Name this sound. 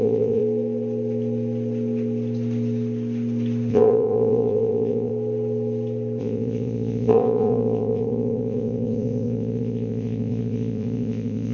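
temple bell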